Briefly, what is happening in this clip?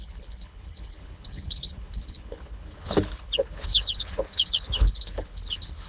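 Six-day-old chicks peeping in runs of quick, high, falling chirps, with a black bantam hen giving a few low clucks.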